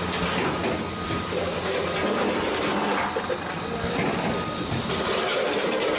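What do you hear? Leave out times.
Automatic snack packaging machine running, a bagger with a multi-head weigher, clattering with many irregular clicks and knocks.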